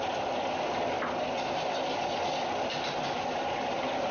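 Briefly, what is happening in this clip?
A high-powered gas wok burner running loud and steady, with beaten eggs sizzling in oil as a metal ladle stirs and scrapes them around the wok.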